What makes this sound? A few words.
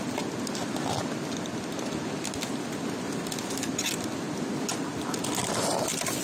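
shovel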